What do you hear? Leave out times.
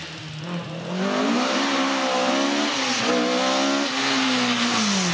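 Historic rally car engines revved hard through a tarmac stage, the revs sweeping up and dropping sharply with gear changes and throttle lifts. The sound cuts between several cars in turn.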